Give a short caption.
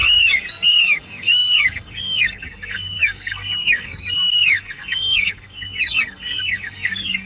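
A flock of young chicks peeping nonstop: many rapid, high, overlapping chirps.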